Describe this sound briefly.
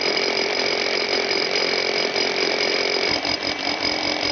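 Rotary hammer drill boring through a concrete foundation wall with a large auger bit: a loud, steady hammering run with a high motor whine.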